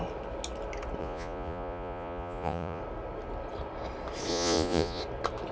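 Close-miked eating of fish-cake soup: a few small clicks, then about four and a half seconds in a louder wet mouthful of broth and fish cake lasting under a second, over a steady low hum.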